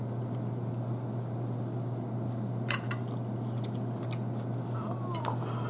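Steel knife and fork clinking against a china dinner plate while steak is being cut, a few separate sharp clinks in the middle, with a short squeak of metal on the plate near the end. A steady low hum runs underneath.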